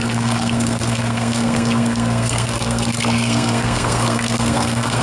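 Water trickling and lapping in a shallow alligator pool, with faint small splashes, over a steady low hum.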